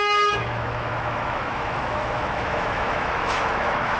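A car horn gives one short toot right at the start. Then the steady rush and low engine hum of an SUV towing a jet-ski trailer rolling slowly past.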